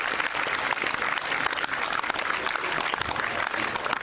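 A large audience applauding in a hall: dense, steady clapping.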